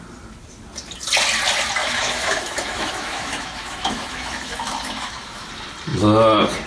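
Kombucha poured from a large glass jar into a part-filled measuring pitcher. The splashing starts sharply about a second in, then gradually eases off as the stream thins.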